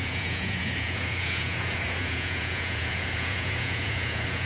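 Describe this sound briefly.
Self-serve car wash high-pressure wand spraying water onto a car: a steady hiss of spray over a constant low hum, with a few brief louder flares of hiss.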